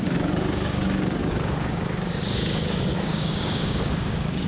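Rental go-kart's engine running steadily as the kart laps the track, heard from on board. Two short hissy sounds come a little past halfway.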